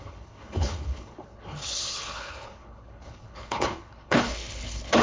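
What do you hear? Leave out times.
Flattened cardboard boxes being gathered and tied with twine: a few dull knocks and a soft scraping rustle of cardboard.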